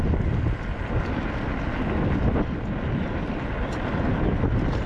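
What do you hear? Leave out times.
Motorbike running on the move, with wind buffeting the microphone.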